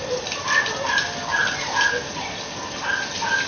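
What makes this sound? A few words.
animal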